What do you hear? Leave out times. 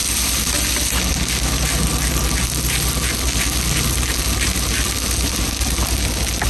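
Hash browns frying in a hot pan on a camp stove.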